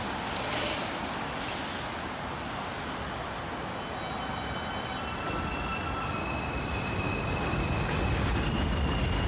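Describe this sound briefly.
New York City Subway R160B car with Alstom propulsion.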